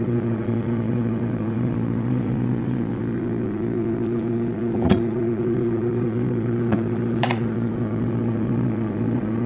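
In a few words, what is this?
kitchen appliance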